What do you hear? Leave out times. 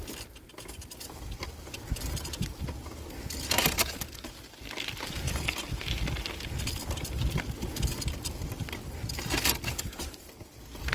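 Bicycle rolling along a wet forest track, heard from the handlebars.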